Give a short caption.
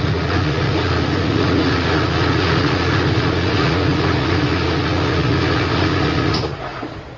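Miele Softtronic W5820 front-loading washing machine running a wash cycle: a steady low hum with water noise in the drum.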